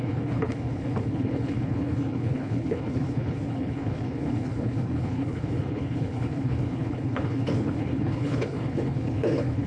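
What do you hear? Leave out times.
Scattered light clicks and knocks from a metal flan mould being handled, over a steady low hum.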